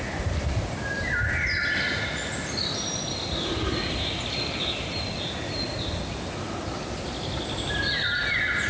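Eurasian golden oriole singing faintly: two short fluty whistled phrases, about one and a half seconds in and again about three quarters of the way through. Other songbirds call softly in between.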